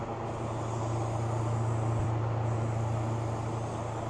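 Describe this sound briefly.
Aerosol spray-paint can hissing as white paint is sprayed onto a metal tractor hood in repeated passes.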